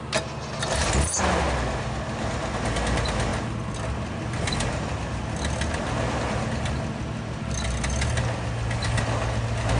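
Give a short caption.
Off-road 4x4 truck engine revving up and falling back again and again while driving through snow.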